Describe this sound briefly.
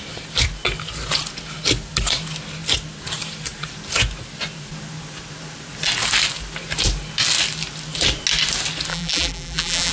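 Clear slime loaded with glitter and crushed makeup being pressed, folded and squeezed by hand: a run of sticky crackles and pops.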